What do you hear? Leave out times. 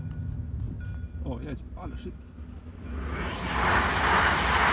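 Car driving with steady engine and road rumble.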